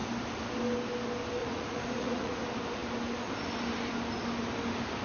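Shinkansen bullet train moving slowly past on the adjacent track: a steady rolling rush of noise with a low electric hum through it.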